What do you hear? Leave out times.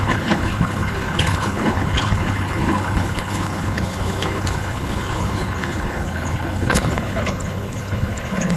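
Kubota M6040SU tractor's four-cylinder diesel engine running steadily as it pulls a trailer through mud.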